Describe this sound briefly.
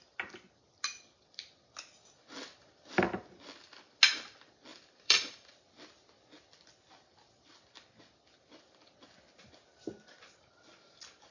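Metal spoon clinking and scraping against a glass plate and oyster shells.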